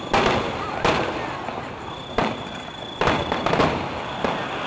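Aerial firework shells bursting at a distance: about eight sharp bangs in five seconds, each with a short echo, with a quick cluster of three or four bangs about three and a half seconds in. A thin steady high tone runs underneath for part of the time.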